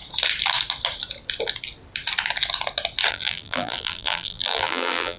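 Small clear plastic parts bag crinkling and rustling in the fingers as it is opened to take out the seals, in quick irregular crackles with a longer rustle about five seconds in.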